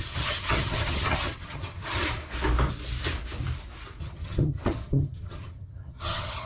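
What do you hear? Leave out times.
Close, irregular rubbing and rustling from hands handling things right by the microphone.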